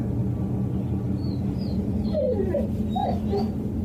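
A dog whining faintly in a few short, high, rising-and-falling whines in the second half, the excited whining of a dog shut in a room.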